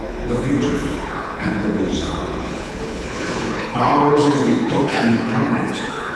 Hull, UK - The Deep ...
The Deep ... Hull ... introduction in the main hall ... open lavalier mics clipped to baseball cap ... all sort of noise ...